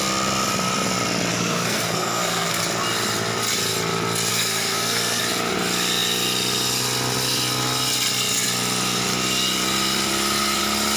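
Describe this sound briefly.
Backpack brush cutter's small petrol engine running steadily at high speed while its cutting head trims low hedge and weeds, the pitch wavering slightly as it meets the plants.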